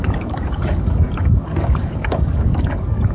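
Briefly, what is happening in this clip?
Small waves lapping against a boat's hull, with irregular little splashes and clicks, over a low rumble of wind on the microphone.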